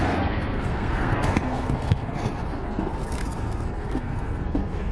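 Handling noise from a camera carried against clothing: fabric rustling and scraping over the microphone, with a few small knocks, over a steady low rumble.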